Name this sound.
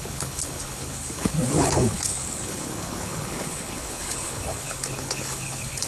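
lion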